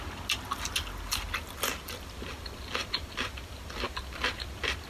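Close-up chewing of a spicy glass noodle salad with raw cucumber: a string of irregular crisp crunches, the sharpest about half a second in.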